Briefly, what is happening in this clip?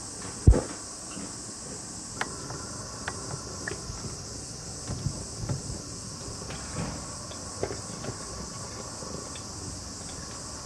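Sliding fusuma door knocked and rattled in its frame as a cat paws at it through the gap.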